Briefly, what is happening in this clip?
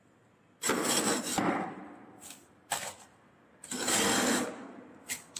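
Metal spoon scraping packed freezer frost off the freezer's floor and walls, in a run of rough scraping strokes.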